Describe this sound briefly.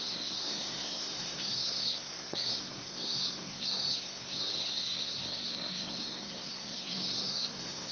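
High-pitched outdoor animal calls repeating in phrases: four or five short chirps.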